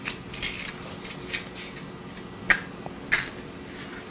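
A paper match is torn from a matchbook and struck on its striker: light rustles and clicks, then two short sharp scratches about half a second apart near the end, and the match lights.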